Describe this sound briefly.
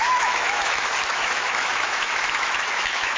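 Audience applauding: many people clapping at a steady level.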